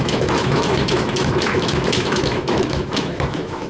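Audience knocking on desks in applause, a dense, irregular patter of many knocks that dies down near the end.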